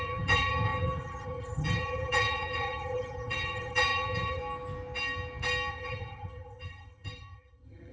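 Church bell ringing: a run of strokes about every half second to a second, each ringing on, growing fainter toward a last stroke about six and a half seconds in.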